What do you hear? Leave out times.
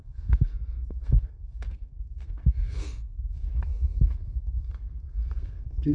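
Footsteps of a person walking on a grassy, muddy path.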